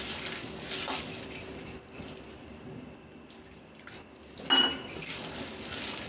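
Hands squishing and kneading a wet gram-flour and coriander batter in a steel bowl, with glass bangles clinking against each other and the bowl. A little water is poured in from a glass, and about two-thirds of the way through a single sharp clink rings briefly.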